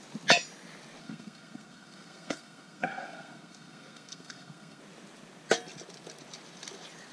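A few sharp knocks and clinks, three of them loud and spaced two to three seconds apart, over a steady background hiss.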